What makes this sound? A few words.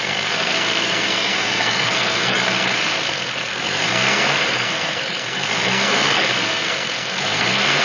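car engine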